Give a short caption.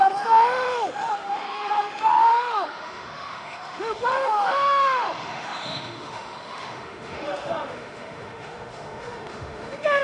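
High school basketball game in play: a basketball bouncing on the court amid crowd chatter and shouting voices.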